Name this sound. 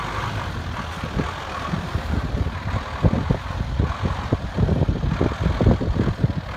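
truck engine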